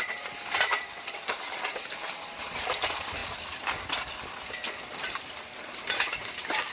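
Draft horses pulling a horse-drawn plow at a walk: harness metal jingling and clinking with their steps, about one and a half clinks a second, along with hoof clops on hard, dry ground. The sound cuts off suddenly near the end.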